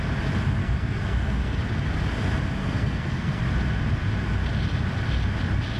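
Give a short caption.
Honda CB1000R's inline-four engine running steadily at road speed, mixed with wind rushing over the microphone as a heavy, even low rumble.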